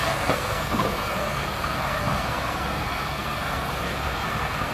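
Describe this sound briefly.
DRB Class 52 steam locomotive at the station platform, a steady rumble and hiss.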